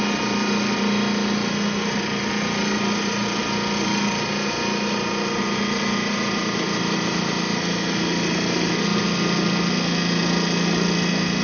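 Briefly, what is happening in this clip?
Hi-Tech Diamond lapidary slab saw switched on.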